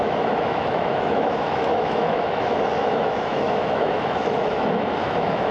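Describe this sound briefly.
Inside a 373 series electric train running at speed through a tunnel: a loud, steady noise of wheels on rail and rushing air.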